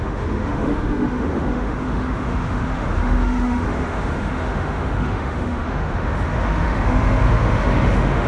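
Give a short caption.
Heavy refrigerated lorry driving slowly past close by.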